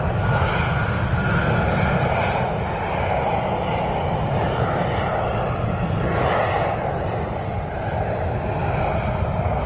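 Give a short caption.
Airbus A380's four turbofan jet engines running at taxi power as the airliner rolls past close by.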